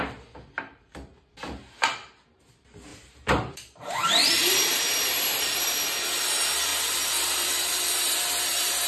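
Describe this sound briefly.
A few sharp knocks as the guide rail and board are set.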